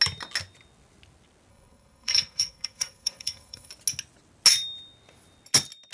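Motorcycle fork seal driver, a metal slide hammer on the chrome fork stanchion, tapping the new fork seal down into the fork leg. It makes a string of sharp metallic clinks, some with a ringing note, and the hardest blow comes about two-thirds of the way through.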